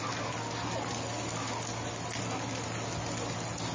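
Charcoal fire under skewers of chicken tikka crackling, with scattered sharp pops and clicks over a steady low hum.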